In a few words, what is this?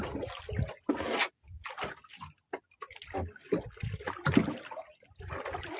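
water lapping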